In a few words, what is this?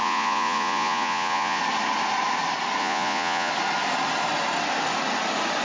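car engine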